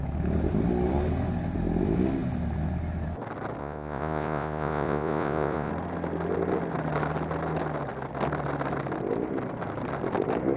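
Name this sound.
motorcycle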